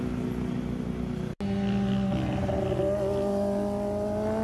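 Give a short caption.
Sport motorcycle engines revving hard as the bikes ride past at speed, the pitch climbing through the gears and falling away, in several separate passes that break off abruptly between them.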